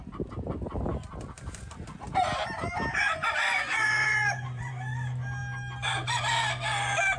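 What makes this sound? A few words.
rooster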